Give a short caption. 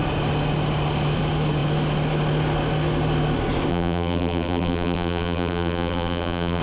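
Motorcycle engine running as the bike gathers speed, its pitch changing a few times, with the rush of wind on the microphone.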